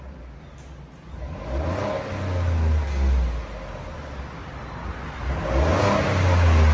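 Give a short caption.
A 2021 Ford F-150 Tremor's 3.5-litre EcoBoost twin-turbo V6 on its stock exhaust.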